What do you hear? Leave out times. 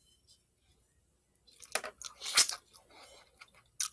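Close-up chewing of a Philly cheesesteak sub: wet mouth sounds, smacks and small clicks coming in irregular bursts.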